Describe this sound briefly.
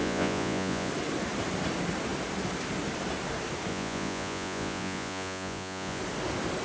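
Steady rushing noise, like running water, while the rumble of the Hakone Tozan Railway 2000-series electric car fades out in the first moment.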